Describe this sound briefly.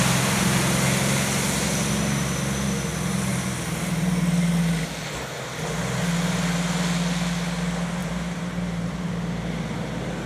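A diesel cab-over truck pulling a refrigerated trailer comes up and passes close by on a wet road.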